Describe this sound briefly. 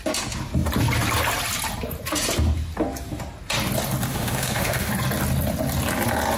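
Tap water running into a plastic basin of water in a sink, with splashing as hands rinse broccoli and mushrooms.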